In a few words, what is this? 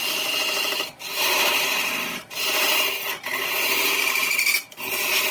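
woodworking tool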